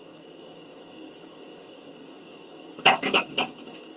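A woman's short laugh, three quick bursts about three seconds in, over faint room hiss.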